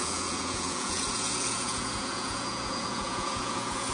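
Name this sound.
vacuum cleaner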